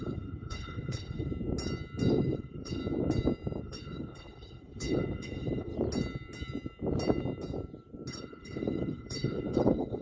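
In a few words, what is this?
crossing bell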